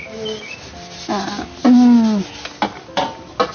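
A kitchen utensil scraping and rubbing in a cooking pot, with a few sharp clinks near the end. A short, falling vocal sound is heard in the middle.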